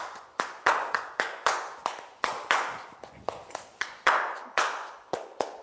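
Hand claps in a steady rhythm, about four a second, each ringing briefly in the room.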